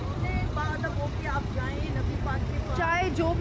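Low, gusty rumble of wind buffeting a phone's microphone outdoors, under faint voices of people talking. A woman's voice comes in loud and close about two and a half seconds in.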